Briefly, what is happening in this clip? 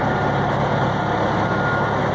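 Steady low running of a heavy diesel truck engine at idle, mixed with the even noise of road traffic.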